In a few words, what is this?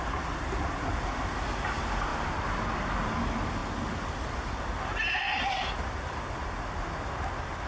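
goat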